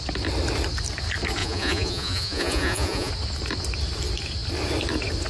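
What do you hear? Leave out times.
Young macaques eating ripe mango from a person's hand: repeated wet chewing and mouth smacking, with scattered sharp clicks.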